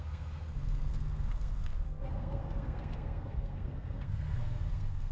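A vehicle running and moving slowly, with a steady low rumble. A steady hum joins about one and a half seconds in.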